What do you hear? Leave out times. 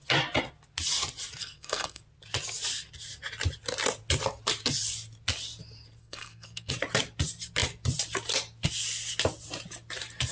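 Tarot and oracle cards being gathered up off a table and handled: a quick run of slaps, flicks and sliding rasps.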